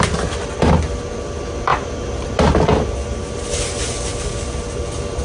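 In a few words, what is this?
footsteps on floral foam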